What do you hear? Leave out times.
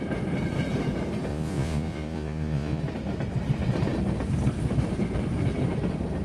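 Diesel locomotive's air horn sounding a chord.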